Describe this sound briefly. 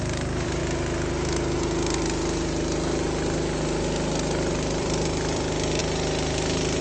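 Motorboat engine running steadily at a constant pitch, with water rushing along the hull.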